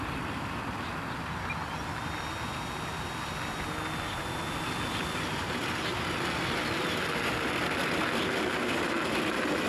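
Small electric RC airplane rolling in on an asphalt runway after landing: a steady noise of its propeller and foam wheels that grows louder over the last five seconds as it comes near.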